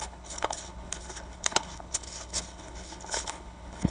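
Origami paper (kami) being squash-folded and creased between the fingers: faint rustling with scattered small sharp crackles.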